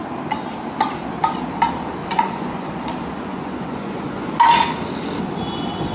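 Cutlery clinking lightly against a plate: a string of small taps, then one louder ringing clink about four seconds in.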